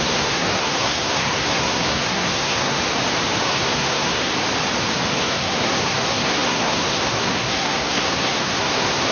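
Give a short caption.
Steady rush of flowing river water.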